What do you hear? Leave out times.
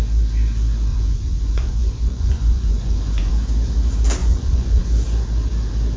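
A low, uneven rumble with a few faint clicks.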